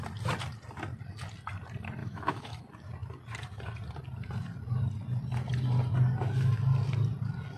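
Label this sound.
dog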